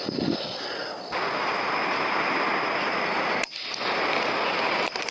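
A single sharp air rifle shot about three and a half seconds in, over a steady hiss with a thin high tone, followed near the end by a few fainter clicks.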